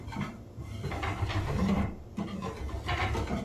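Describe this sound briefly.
Fingers tapping and brushing across the wooden spindles of a spindle-back wooden chair, making light woody clicks and knocks.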